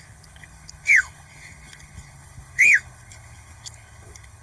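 Two short, sharp whistles about two seconds apart: the first drops in pitch and the second rises and falls. A person whistling to call a dog.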